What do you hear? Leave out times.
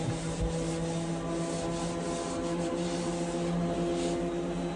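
A cloth dampened with alcohol solution rubbing back and forth over the wooden trim of a yacht cabin, wiping off the film that winter damp leaves on the wood.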